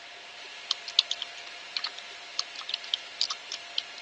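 Computer keyboard typing: a run of quick, irregular key clicks that starts about half a second in and stops shortly before the end.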